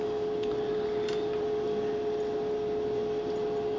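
A steady electrical hum holding one constant tone, with two faint clicks, one after about a second and a half and one near the end.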